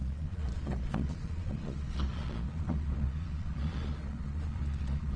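Steady low rumble, like wind buffeting the microphone, with scattered light taps and rustles from a cord being knotted by hand in an aluminium boat.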